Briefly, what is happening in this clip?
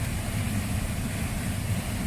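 Waterfall pouring over boulders into a plunge pool: a steady, unbroken rush of falling water, heavy in the low end.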